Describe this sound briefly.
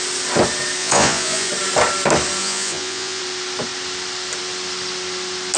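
A machine's motor runs with a steady hum.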